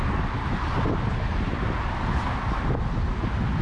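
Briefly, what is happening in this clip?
Steady wind rushing and buffeting on a GoPro's microphone while riding a bicycle into a breeze.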